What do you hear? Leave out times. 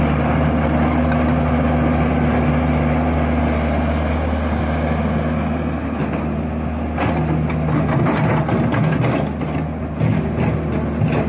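Caterpillar 312 hydraulic excavator's diesel engine running steadily.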